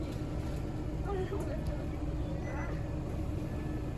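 A Scania DC9 five-cylinder diesel bus engine running, heard from inside the passenger cabin as a steady low rumble with a faint steady hum. Faint voices sit in the background.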